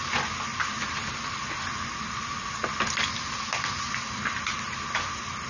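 Squid frying in a wok with soy sauce just added, sizzling faintly with scattered small pops and crackles, the busiest cluster about three seconds in.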